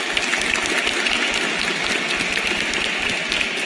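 Audience applauding steadily, a dense patter of clapping hands in a large hall.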